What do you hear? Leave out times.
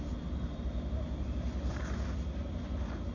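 Steady low background rumble, with a few faint, brief rasps of embroidery thread being drawn through the stitched fabric in a hoop.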